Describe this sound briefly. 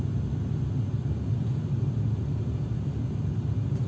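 Steady low rumble of a passenger train heard from inside the carriage.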